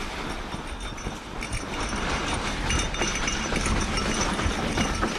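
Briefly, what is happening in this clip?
Mountain bike rolling downhill over a snowy, rutted trail: tyres rolling through snow and dirt and the bike rattling over the bumps, with a steady clatter of small knocks.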